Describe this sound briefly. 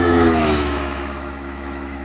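A motorcycle passes at high speed.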